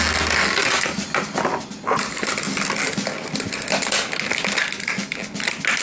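Clear plastic blister pack being squeezed and pried open by hand, crackling and cracking in a quick run of sharp snaps.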